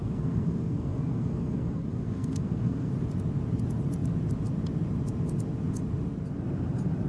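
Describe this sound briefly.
Airbus A350-900 cabin noise in flight: a steady, loud low rumble of engines and airflow, with a few faint light clicks and rustles from magazine pages being turned.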